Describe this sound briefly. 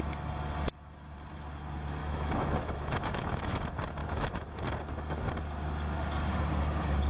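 Auto-rickshaw engine running as the three-wheeler drives along a road, heard from inside the open passenger cabin as a steady low drone with road and wind noise.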